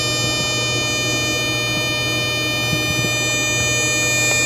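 Steady electrical whine with a stack of overtones from a toroidal step-up transformer pulsed at 608 Hz by a 555 PWM controller and MOSFET, driving water-fuel cells during electrolysis.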